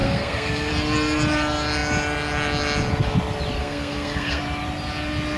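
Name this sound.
model airplane engine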